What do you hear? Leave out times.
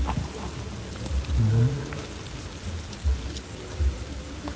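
Small fish frying in hot oil in a wok, the oil sizzling steadily, with a few light clicks of chopsticks against the pan as the crisp-fried fish are lifted out.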